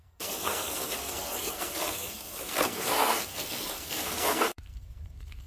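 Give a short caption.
Garden hose spray nozzle jetting water into a pickup truck's bed.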